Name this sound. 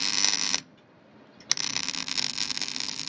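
MIG welder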